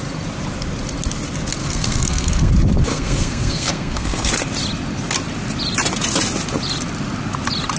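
Crumpled aluminium foil crinkling and crackling in irregular bursts as it is pulled open by hand, with a short low rumble a little under two and a half seconds in.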